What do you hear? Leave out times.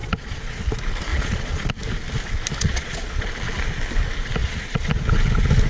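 Canyon Exceed CF SLX mountain bike rolling over a dirt and volcanic-gravel track: knobby tyres crunching on the grit, the bike rattling, and wind buffeting the handlebar-mounted microphone.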